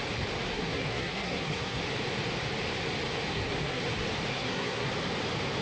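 Waterfall in forceful flow: a steady, even rush of falling water.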